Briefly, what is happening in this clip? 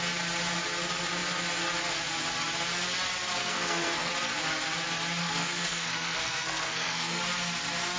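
Quadcopter's four brushless motors and propellers, one a DJI 2212 running among three 2215s, start abruptly and hold a low hover. The propeller buzz wavers in pitch as the throttle is corrected, over a steady high whine. The mismatched motor does not upset the flight; the copter works just fine.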